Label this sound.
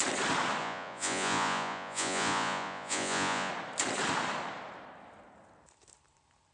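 revolver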